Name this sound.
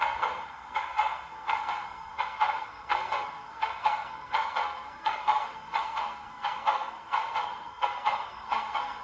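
model locomotive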